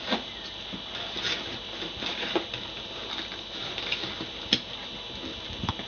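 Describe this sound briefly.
Cardboard shipping box being handled and pried open by hand: scattered rustles and scrapes of cardboard flaps with a few sharp clicks.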